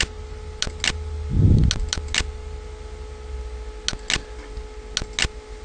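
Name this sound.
computer mouse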